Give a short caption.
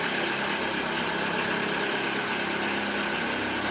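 A boat engine starting.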